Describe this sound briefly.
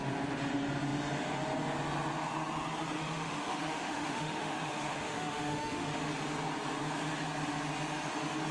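A pack of Raket two-stroke racing kart engines running at speed together. It is a steady, overlapping engine note whose pitches drift up and down slightly as the karts accelerate and lift through the corners.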